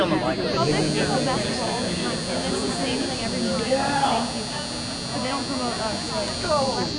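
Indistinct chatter of spectators in the stands, with a steady high-pitched whine that comes in about half a second in and stops near the end.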